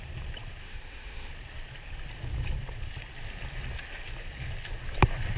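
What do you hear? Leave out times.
Kayak paddle strokes in sea water from a TRAK 2.0 folding kayak: repeated splashes and drips over a low wind rumble on the microphone. A few sharp clicks come through.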